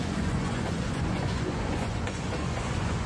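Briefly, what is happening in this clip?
Freight train of tank cars, boxcars and gondolas rolling past close by: a steady rumble with the clickety-clack of wheels over the rail joints.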